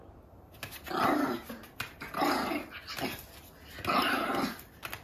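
A Maltese growling three times in play, each growl under a second long, as it tugs on a plush teddy bear in a game of tug-of-war.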